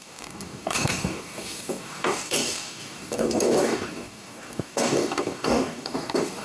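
Sharp clicks and knocks from a screwdriver working a hose clamp, with a scraping rub about three and a half seconds in as a rubber hose is twisted and pulled off an engine fitting.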